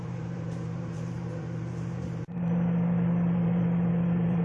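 Microwave oven running with a steady hum. It drops out for a moment about two seconds in and comes back louder.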